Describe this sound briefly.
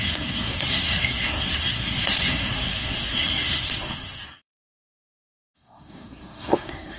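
Wood campfire crackling with a few sharp pops.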